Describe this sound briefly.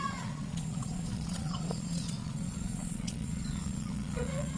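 Outdoor background.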